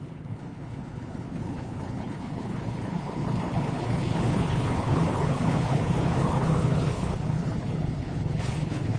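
A motor vehicle engine running, its low hum growing louder over the first half and then holding steady.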